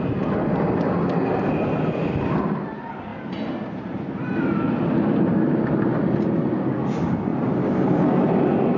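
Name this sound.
roller coaster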